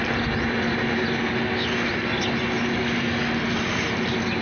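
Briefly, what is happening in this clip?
A steady low mechanical hum.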